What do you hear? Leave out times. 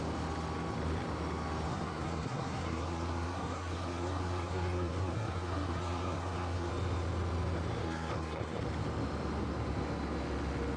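Race pickup truck's engine heard from inside the cab, running hard and steady at speed in a light-truck feature race. Its pitch shifts a little up and down as it goes.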